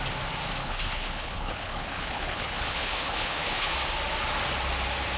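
Eerie horror-score sound bed: a steady low rumble under a wind-like hiss, with a faint held drone.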